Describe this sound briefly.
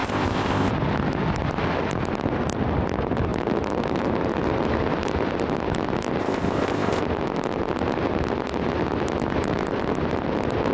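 Large-scale display fireworks going off in a dense, continuous barrage: a thick rumble of explosions with sharp cracks and crackles packed through it, loud and unbroken.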